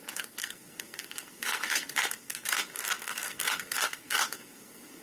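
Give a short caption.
A 3x3 Rubik's Cube turned rapidly by hand.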